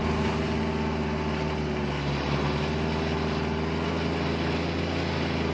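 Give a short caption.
Suzuki Jimny's engine running steadily under load as it drives a power take-off winch that drags a huge tree log toward the vehicle.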